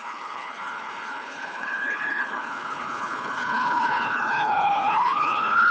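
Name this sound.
siren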